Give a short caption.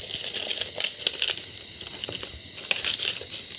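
Fresh banana leaves crackling and crinkling as hands fold and press them down over a pot to seal it, with irregular sharp crackles.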